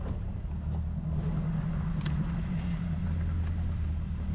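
Outboard boat motor idling, a steady low hum, with a single sharp click about two seconds in.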